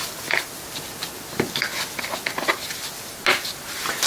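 Light clicks and rustles of plastic measuring cups and a bottle being handled on plastic sheeting, with one sharp click a little after halfway, as a bottle cap is set down on the table.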